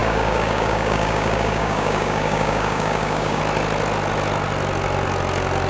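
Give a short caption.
Small crawler bulldozer's diesel engine running steadily, with a steady high whine over the engine note.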